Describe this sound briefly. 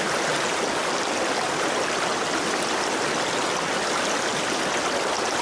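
Shallow stream flowing steadily, a continuous even rush of moving water.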